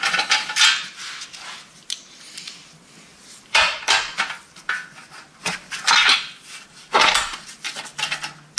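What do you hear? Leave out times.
Irregular metallic clinks, taps and rattles of a screwdriver and screws against a small diesel engine's metal fan shroud as the shroud is fitted and its screws are started loosely.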